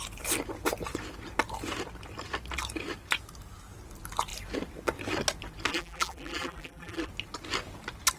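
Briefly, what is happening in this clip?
Close-up eating sounds: crisp bites and steady wet chewing of fruit pieces pulled off skewers.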